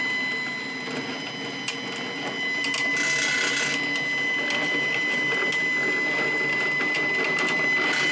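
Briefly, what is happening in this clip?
Stepcraft 840 CNC router's stepper motor driving the gantry carriage along the Y-axis lead screw.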